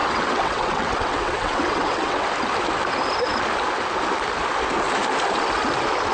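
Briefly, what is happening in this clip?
Water of a creek run-off rushing and gurgling steadily.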